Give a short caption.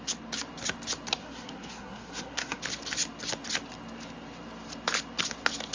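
A deck of tarot cards being shuffled by hand, in bursts of quick card flicks and snaps with short pauses between.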